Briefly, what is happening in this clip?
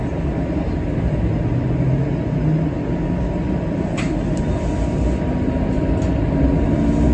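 Interior of a TTC Flexity Outlook streetcar: steady rumble with a thin high hum and a few knocks while it stands.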